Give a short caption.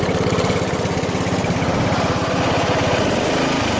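Snowmobile engine running steadily.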